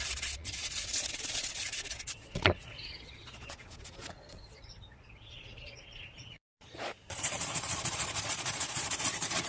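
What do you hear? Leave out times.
Wire brush scrubbing rust off a steel sickle blade in quick, continuous back-and-forth strokes.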